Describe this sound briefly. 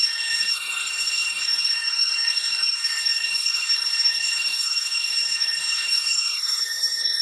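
A CNC router's spindle runs with a high-pitched whine while the bit cuts a circular pocket in wood, and a shop vacuum draws through a nozzle beside the cutter.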